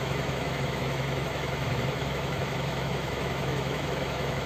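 Steady low hum of an idling vehicle engine, even and unchanging, over a constant background hiss.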